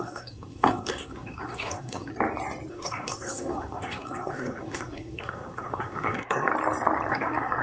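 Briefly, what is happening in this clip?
Grated pumpkin in thick jaggery syrup bubbling and popping in a metal kadai while a spatula stirs and scrapes through it, the mixture reducing toward halwa consistency.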